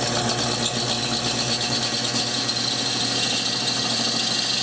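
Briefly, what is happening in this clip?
Homemade wood lathe spinning a green-wood bowl while a bowl gouge hollows out the inside: a steady motor hum under the continuous hiss of the gouge cutting and peeling off chips.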